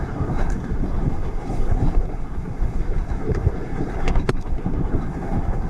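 Small outboard motor on a Gheenoe running steadily, with a single sharp click about four seconds in.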